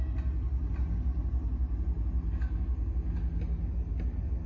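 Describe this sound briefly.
TE33AC diesel locomotive engine running with a heavy, steady low drone as the train rolls past, wheels clicking now and then over rail joints.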